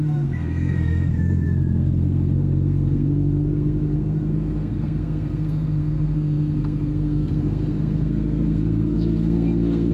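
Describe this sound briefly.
Car engine and road noise heard from inside the moving car's cabin.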